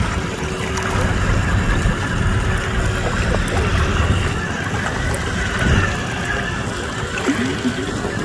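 Outboard motor running steadily at low trolling speed, with water washing past the boat.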